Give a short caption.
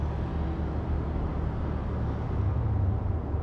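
Steady low rumble of city traffic.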